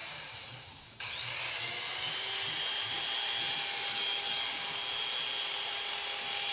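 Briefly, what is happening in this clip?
Electric hair clippers running with a steady buzzing hum as they cut hair.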